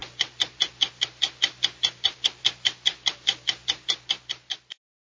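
A rapid, even ticking of sharp clicks, about five a second, over a faint low hum; the clicks fade a little and stop abruptly.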